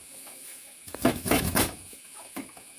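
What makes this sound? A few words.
knocking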